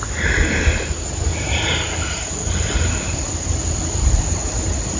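Steady high-pitched insect chorus in the woods, with soft footsteps on a dirt trail and low rumble from the handheld microphone.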